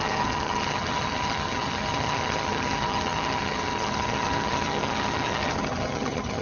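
A motor runs at a steady high whine after spinning up, then winds down and stops near the end. The whine comes from the non-running Briggs and Stratton lawnmower engine being spun over to check for spark.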